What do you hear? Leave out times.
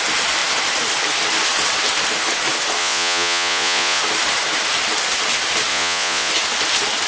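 Heavy, wind-driven rain pouring down in a severe storm, a steady dense hiss.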